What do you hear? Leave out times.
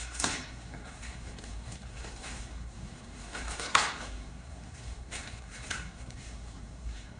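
Plastic wrap and a roll of used puppy pads being handled and pulled apart by hand on a dispenser spindle: irregular crinkles and clicks, with several sharper knocks.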